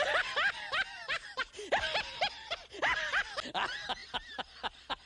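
A person snickering and laughing in a steady run of short, rising-and-falling bursts, with a few sharp clicks between them.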